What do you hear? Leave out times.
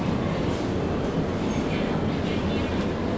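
Car ferry's engines running with a steady, heavy rumble, heard from on board.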